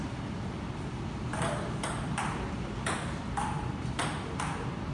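Table tennis rally: the ball clicks sharply off the bats and the table about twice a second, starting about one and a half seconds in.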